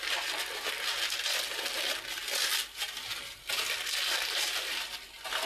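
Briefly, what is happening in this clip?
Tissue paper rustling and crinkling as it is unwrapped by hand.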